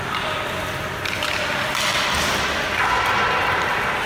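Hockey stick blade tapping and pushing a puck across the ice in a few light clicks while stickhandling, with a hard knock that rings briefly about three seconds in.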